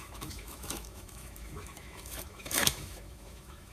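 Smoked beef plate rib being pulled and torn away from the rack by hand: soft, wet tearing and squishing of meat, with one louder brief noise nearly three seconds in.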